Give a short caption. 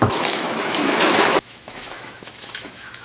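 Cardboard shipping box being opened and pulled apart: flaps and panels scraping and rustling, with crinkling plastic wrap and scattered knocks and clicks.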